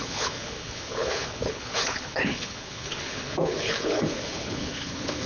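Soft, scattered clicks and rustles close to a pair of binaural microphones as a person moves around them, with the sharpest click about three and a half seconds in.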